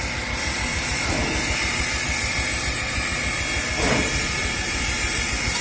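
A standing steam locomotive hissing steadily as it sits under steam, with a faint short knock about four seconds in.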